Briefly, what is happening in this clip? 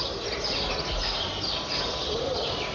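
Many small birds chirping and twittering busily, a constant chatter of short, quick chirps over a low, steady background noise.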